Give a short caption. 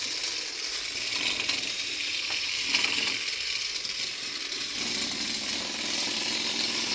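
Homemade vibration-drive rig running: a small electric motor spins an eccentric rotor through a string belt, making a steady mechanical buzz as the board vibrates on the tabletop.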